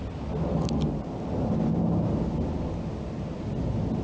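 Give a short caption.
Thunder rolling.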